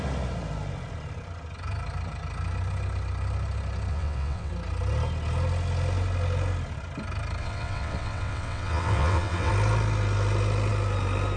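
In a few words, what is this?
backhoe loader engine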